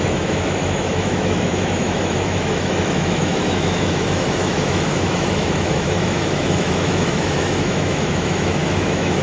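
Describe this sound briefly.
Steady low rumble of vehicle noise, even in level throughout, with its weight in the low range.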